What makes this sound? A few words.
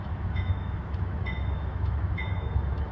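crossing bell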